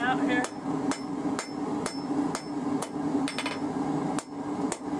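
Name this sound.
forging hammer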